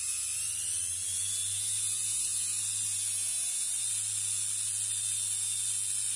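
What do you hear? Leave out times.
Washing-machine universal motor spinning on a speed controller.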